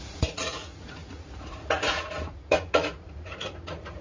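Steel ladle stirring dill bhaji in a metal pan on a gas stove: a few sharp scrapes and clinks of metal on metal, about half a second in and again around two and three seconds, over a faint sizzle from the pan.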